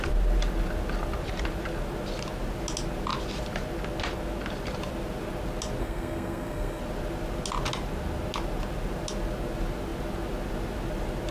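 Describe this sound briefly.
Irregular, scattered clicks of a computer mouse and keyboard.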